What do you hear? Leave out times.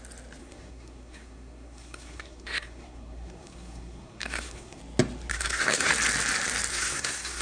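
A metal rod stirring thick sugar syrup and food colouring in a paper cup: three bouts of scraping and sticky squelching, with a few sharp knocks in between.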